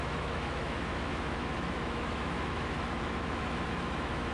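Ship's engine-room machinery running steadily: a loud, even hum with a few steady low tones underneath, unchanging throughout.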